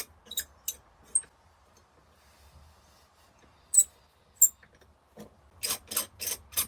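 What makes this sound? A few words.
hand tool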